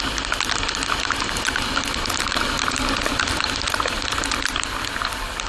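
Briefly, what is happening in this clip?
Raindrops pattering on a motorcycle-mounted camera while riding in heavy rain: a dense, irregular stream of sharp ticks, with the motorcycle and wet-road noise faintly underneath.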